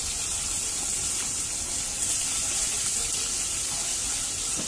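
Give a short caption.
Pieces of fish frying in hot oil in a steel kadai, a steady sizzle, with now and then a spatula scraping the pan as they are turned.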